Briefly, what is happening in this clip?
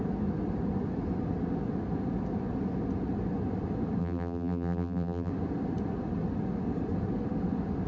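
Steady, low rushing noise of a jet airliner in cruise, engines and airflow heard from inside the passenger cabin.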